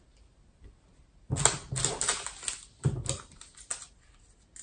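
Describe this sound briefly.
Crinkling of a plastic trading-card pack wrapper as it is handled, snipped open with scissors and pulled apart.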